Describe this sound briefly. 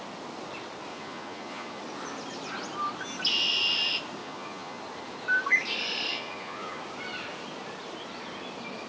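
Birds calling over a steady background hiss.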